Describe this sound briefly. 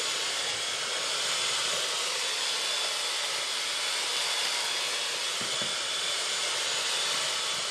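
Electric hand mixer running steadily, its wire beaters churning butter cookie dough in a bowl: a constant motor whir with a faint high whine.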